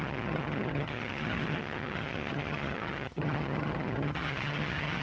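Explosion sound of a nuclear bomb blast from archival film. A loud blast cuts off just after the start. About half a second later a steady, heavy rumble sets in and lasts, broken for an instant about three seconds in.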